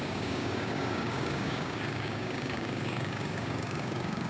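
Small motorbike engine running steadily, a low even drone with no change in pitch.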